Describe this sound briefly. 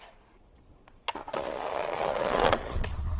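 Skateboard wheels rolling over street asphalt and concrete, in several separate runs broken by sharp clacks of the board hitting the ground.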